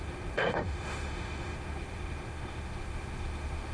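A cleaver chopping through grilled cow skin onto a wooden cutting board: two sharp knocks in quick succession a little over half a second in.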